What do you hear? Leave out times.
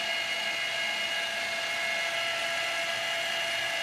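TOS FN20 milling machine face-milling a small part dry with a Tungaloy face mill under CNC control: a steady whine from the spindle drive with the hiss of the cut.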